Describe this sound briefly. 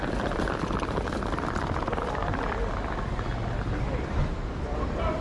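Busy city street ambience: passers-by talking over a steady low rumble of traffic.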